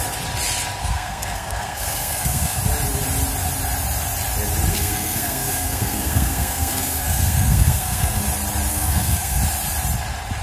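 Compressed-air paint spray gun hissing as it sprays paint onto a wall, a steady hiss with short breaks about a second in and near the end as the trigger is let off.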